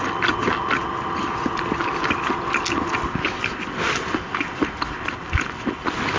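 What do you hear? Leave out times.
Wood campfire crackling and popping, with irregular clicks over a hiss, louder in stretches.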